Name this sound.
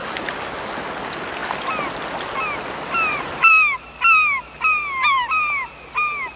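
seabird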